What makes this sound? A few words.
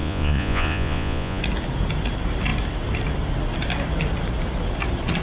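street ambience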